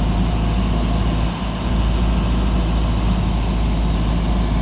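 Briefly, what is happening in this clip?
2018 John Deere 410L backhoe loader's four-cylinder diesel engine running steadily while the backhoe boom and bucket are worked through their range on the hydraulics.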